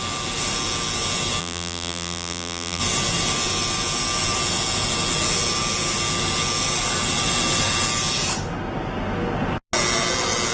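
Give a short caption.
Coil tattoo machine buzzing steadily as its needle lines skin.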